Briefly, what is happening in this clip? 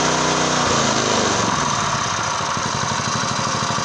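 A 9.6-horsepower single-cylinder petrol engine runs steadily at high speed, driving two car alternators under a welding load, with the hiss and crackle of an electric arc welding sheet metal.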